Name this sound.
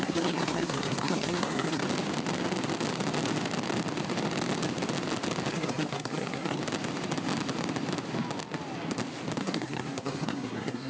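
fireworks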